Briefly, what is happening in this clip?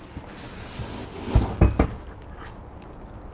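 A plastic packaging bag rustling and crinkling as a device is lifted out of its box and unwrapped.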